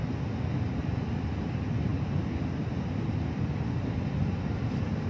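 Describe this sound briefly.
Steady low rumble of engine and road noise inside a van's cabin.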